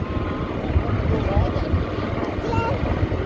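Wind buffeting the microphone and low road rumble while riding in an open-sided cart, steady throughout with a few brief voice sounds over it.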